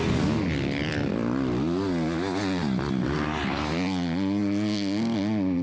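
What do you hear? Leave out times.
Four-stroke motocross bike engines revving hard, their pitch repeatedly climbing and dropping as the riders rev, shift and back off.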